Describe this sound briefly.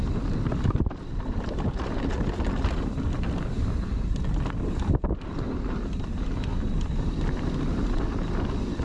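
Mountain bike riding fast down a dirt trail: steady wind rush on the microphone over the hum of the tyres rolling on dirt.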